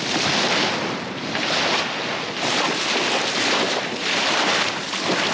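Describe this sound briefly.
Water rushing and splashing along a sailboat's hull as it cuts through waves under sail, swelling and easing with each wave, over heavy wind buffeting on the microphone.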